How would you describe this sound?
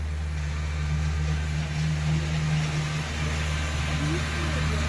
Sound effects > Vehicles
A tractor passing by slowly.